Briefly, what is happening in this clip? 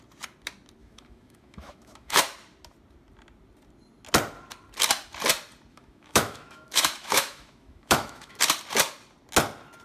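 Nerf Ultra 5 dart blaster: light scattered plastic clicks of handling and loading.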